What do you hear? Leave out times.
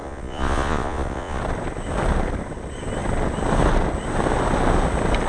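Onboard sound of a large RC model airplane rolling on a rough dirt strip: its engine and propeller running under wind noise on the microphone, with a number of short knocks and rattles as the airframe bumps over the ground.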